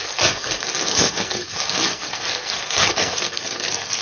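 Clear plastic bag crinkling and rustling as it is pulled open by hand, with irregular sharper crackles among the rustle.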